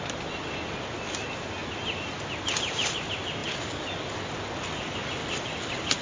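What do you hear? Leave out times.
Twigs and small branches of a thorny tree being snapped off by hand, with leaves rustling. Sharp cracks are scattered throughout, along with a few quick runs of small ticks, over a steady outdoor hiss.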